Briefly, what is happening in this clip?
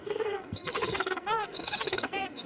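Gentoo penguins calling in a colony.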